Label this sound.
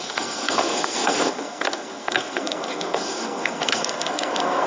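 handling noise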